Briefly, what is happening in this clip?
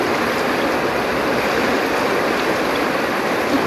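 Shallow river rushing over stones in a steady wash of running water.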